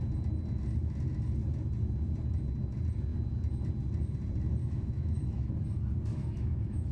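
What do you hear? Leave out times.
Tram running along its track: a loud, steady low rumble.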